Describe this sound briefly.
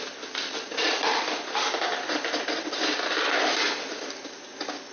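Dog gnawing and pawing at a cardboard tube, the cardboard crunching and scraping in irregular bursts.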